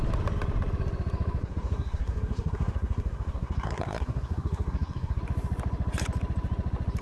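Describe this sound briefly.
Motor scooter's small engine running with a fast, even low pulse.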